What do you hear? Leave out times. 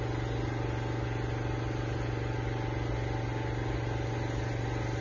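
Pressure washer engine running at a steady speed, driving a rotary flat surface cleaner cleaning roof tiles, with the hiss of the water spray under it. The drone holds constant, with one brief dip late on.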